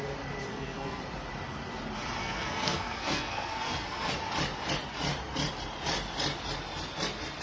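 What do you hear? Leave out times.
Caterpillar-powered Western Star dump truck's diesel engine running.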